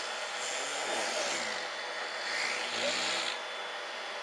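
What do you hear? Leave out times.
Vacuum cleaner running with a steady high motor whine.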